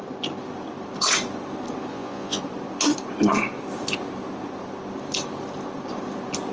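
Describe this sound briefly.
Close-up eating sounds of snail curry eaten by hand: irregular wet smacks, clicks and chewing, with a few longer slurps as the snail meat is sucked out of the shells. A faint steady hum runs underneath.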